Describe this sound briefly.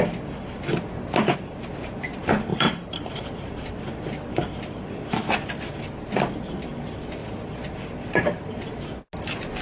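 Kitchen work on pizza dough: a scattering of sharp knocks and clinks of utensils and dishes on the counter.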